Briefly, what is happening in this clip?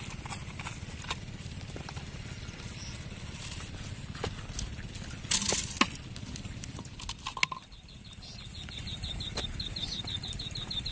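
Handling noises from plastic bottles and a woven plastic sack: scattered knocks and clicks and a few short bursts of plastic rustling over a steady low rumble.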